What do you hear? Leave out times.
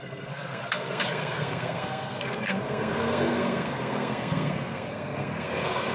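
A vehicle engine running over a steady low hum.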